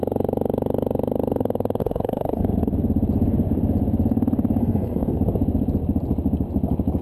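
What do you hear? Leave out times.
2009 Honda CRF230L's air-cooled single-cylinder four-stroke engine idling with a steady putter.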